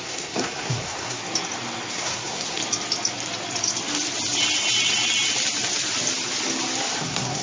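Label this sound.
frying onions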